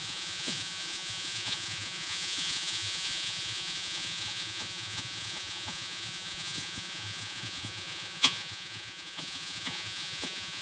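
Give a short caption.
Onion, tomato and spice masala sizzling in oil in a nonstick pan, with a little water added to cook it down to a paste.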